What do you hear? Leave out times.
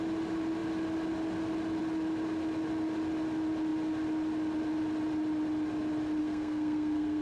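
Apple Mac Pro's internal cooling fans running at high speed, heard from inside the case: a loud, steady rush of air with a strong whine, pitched like an airplane getting ready to take off.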